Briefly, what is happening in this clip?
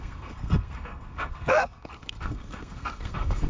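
Dogs panting close by.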